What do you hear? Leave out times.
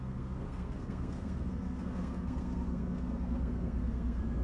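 Dolderbahn rack-railway railcar running on its rack track: a steady low motor-and-gear hum with a faint higher whine over it, growing steadily louder.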